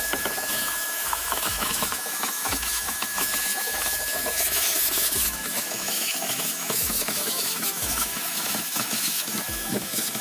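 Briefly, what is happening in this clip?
Shop vacuum running steadily with a constant whine, its hose sucking dirt and grit off a pickup cab's floor, with frequent small clicks and rattles of debris going up the hose.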